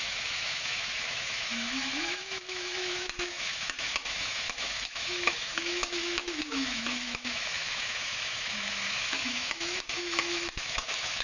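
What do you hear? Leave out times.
Sliced red onion and minced garlic sizzling in hot oil in a metal wok, a steady hiss, with a metal spatula scraping and clicking against the pan as it is stirred.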